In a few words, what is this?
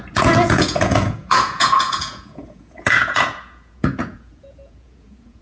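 water tap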